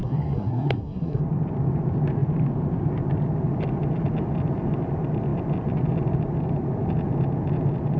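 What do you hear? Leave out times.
Steady cabin drone of an Airbus A340 airliner in flight, heard from a window seat: engine and airflow noise with a strong low hum.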